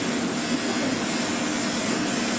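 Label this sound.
hair clippers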